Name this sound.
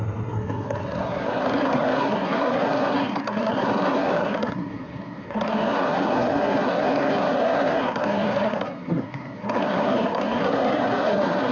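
sewing machine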